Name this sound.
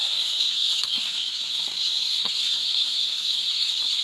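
ducklings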